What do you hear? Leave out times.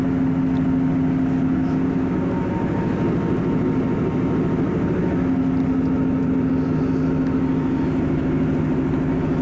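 Cabin noise inside a Class 159 diesel multiple unit under way: the steady hum and drone of its underfloor diesel engine and running gear.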